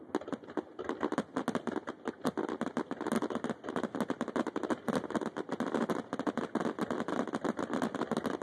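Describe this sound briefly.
Aerial fireworks display: shells going off in rapid, overlapping succession with dense crackling.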